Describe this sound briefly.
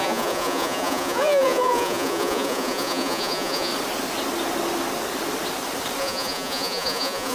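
Honey bees humming steadily around an open hive.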